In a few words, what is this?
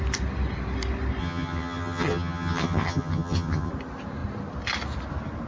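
car door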